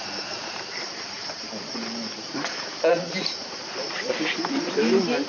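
Steady high-pitched insect drone of a forest insect chorus, with a short squeaky call from a young monkey about two and a half seconds in and a few soft calls near the end.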